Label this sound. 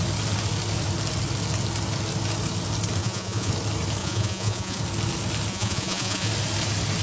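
frying steak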